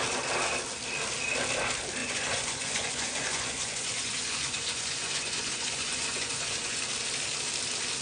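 Bathtub spout running at full flow, water pouring and splashing into the tub; the sound cuts off suddenly near the end.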